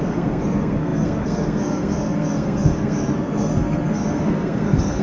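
Insect chirping: a run of short, high chirps, about three a second, starting under half a second in and stopping about four and a half seconds in.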